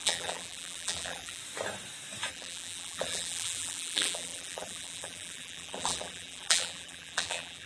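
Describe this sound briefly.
Metal ladle scraping and knocking against a wok in irregular strokes during stir-frying, over a steady sizzle from the food frying in the pan.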